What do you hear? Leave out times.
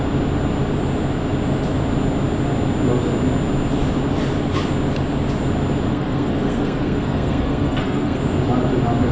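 Steady mechanical hum and rushing air noise from the laser-surgery equipment and room ventilation, with a thin constant high whine above it and a few faint ticks.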